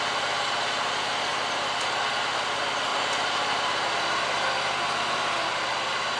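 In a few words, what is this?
mower engine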